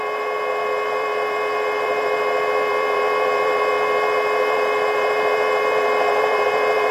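Steady whine and hum of a Vertol tandem-rotor heavy-lift helicopter as carried by the cockpit intercom, several fixed tones over a hiss, slowly growing louder. A low rushing noise joins near the end.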